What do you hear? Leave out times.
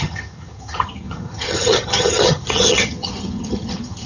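A person chewing a mouthful of raw beef and spicy papaya salad, with irregular mouth clicks and smacks throughout.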